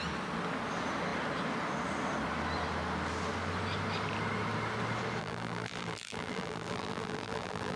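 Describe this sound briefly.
Distant diesel multiple-unit passenger train approaching, a low engine hum under steady noise that slowly grows louder.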